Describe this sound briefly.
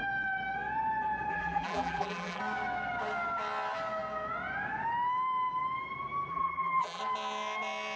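FDNY fire engine and ladder truck sirens wailing, rising and falling in pitch as the rigs pull out and drive past.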